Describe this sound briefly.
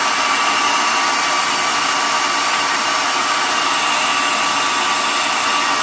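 Handheld hair dryer running steadily, blowing hot air: an even rush of air with a steady whine over it.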